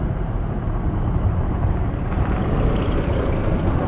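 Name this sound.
jet engine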